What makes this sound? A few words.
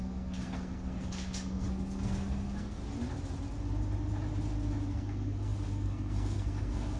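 bus engine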